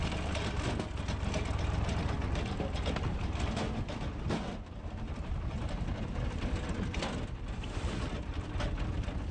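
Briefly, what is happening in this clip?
UTB Universal 445 tractor's diesel engine running steadily, driving a PTO screw cone log splitter through its shaft. Sharp cracks and knocks come through the engine sound several times as the spinning cone bores into and splits the log.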